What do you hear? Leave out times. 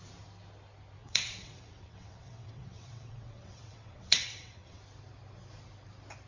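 Dog nail clippers cutting through a Labradoodle's toenails.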